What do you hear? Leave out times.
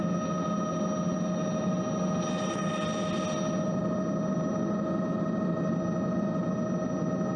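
Bell 206 JetRanger helicopter running, heard from inside the cabin: a steady turbine whine of several constant tones over a loud rotor and gearbox rumble.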